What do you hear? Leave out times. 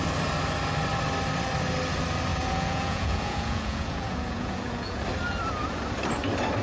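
Komatsu PC150-5 excavator's diesel engine running steadily under working load, with a faint wavering whine above the engine drone.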